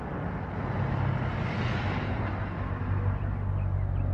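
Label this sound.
car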